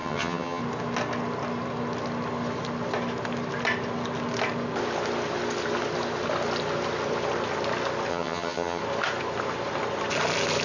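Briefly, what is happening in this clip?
Whole chickens being worked by hand in a steel bowl of flour and wet batter, with wet sloshing and dripping and a few light knocks against the bowl, over the steady hum of commercial kitchen equipment.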